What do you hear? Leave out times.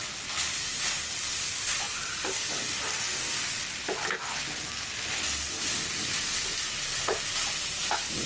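Cauliflower and minced chicken sizzling in a pan, sautéed dry without added water, while a wooden spatula stirs and scrapes them. A steady frying hiss runs throughout.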